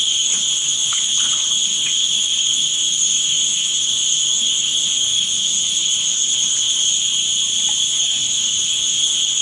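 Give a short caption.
Steady, high-pitched chorus of tropical forest insects droning in several layered pitches, with a few faint clicks.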